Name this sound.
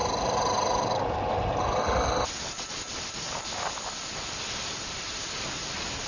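disc sander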